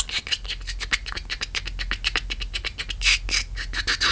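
Fine pointed tool scratching and picking caked dirt out of an iPhone 12's metal mesh earpiece grille: a quick, irregular run of small scratches and ticks, busier near the end.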